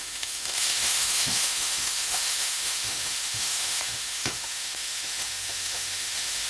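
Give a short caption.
Tiny dried anchovies and chopped chillies frying in a nonstick pan, stirred with a wooden spoon.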